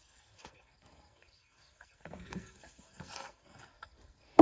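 Elephant calf feeding from a plastic milk bottle held up in her trunk, with irregular low noises and then one sharp, loud knock near the end.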